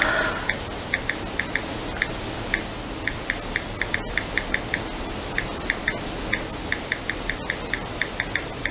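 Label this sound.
phone keyboard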